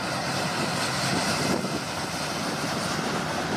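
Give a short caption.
Double-stack container well cars of a long freight train rolling past: the steady noise of steel wheels on rail, with a few sharp clacks now and then.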